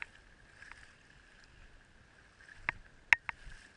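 A handful of irregular sharp clicks and taps, clustered near the start and again about three seconds in, over a faint steady high-pitched tone.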